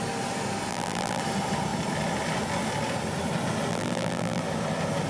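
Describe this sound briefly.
Holmer T4-30 self-propelled sugar beet harvester running steadily at work.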